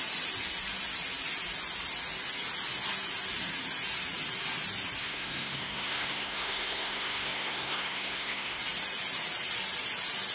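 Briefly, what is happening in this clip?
Hand-held hose spray nozzle hissing steadily as a fine water jet washes the excess ink and oil off a gum-oil print plate in a steel sink.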